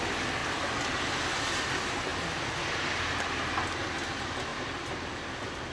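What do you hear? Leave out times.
Road traffic passing, swelling and fading several times over a steady background of outdoor noise. A few light clicks come in the quieter stretch.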